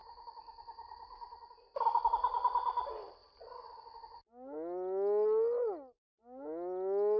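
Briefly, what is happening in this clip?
Hornbills calling.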